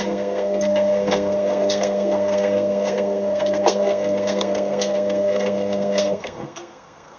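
Hotpoint First Edition HVL211 washing machine's drum motor turning the load in a heat-stage tumble on a Cotton 90 wash: a steady hum with scattered clicks. The motor stops about six seconds in.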